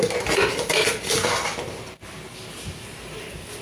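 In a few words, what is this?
spoon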